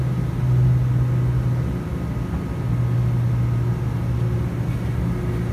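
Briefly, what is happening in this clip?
Steady low hum of a Dainichi engine lathe's motor running.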